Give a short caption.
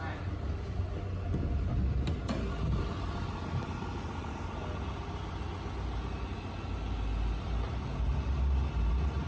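2010 Nissan Maxima's 3.5-litre V6 engine idling steadily.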